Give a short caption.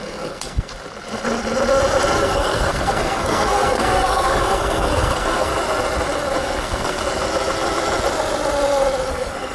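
Electric dirt bike's motor and drivetrain whining.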